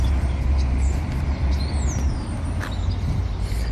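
Outdoor background sound: a steady low rumble that eases a little after about two seconds, with a few faint high chirps and one short falling whistle.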